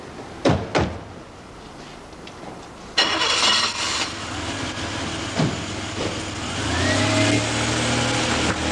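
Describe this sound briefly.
Two car doors shut in quick succession.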